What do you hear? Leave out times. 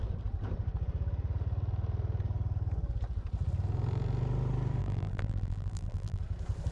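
Small motorcycle engine running while being ridden, its speed rising and falling.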